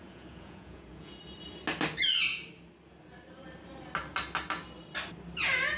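A glass bowl clinking against a steel mixing bowl, several quick taps about halfway through as flour is knocked out onto the potatoes. Two brief high, wavering squeals stand out, one just before the taps and one near the end.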